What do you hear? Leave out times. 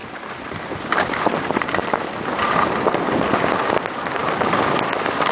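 Skis sliding and scraping over snow at speed, a steady hiss with many small scrapes and clicks.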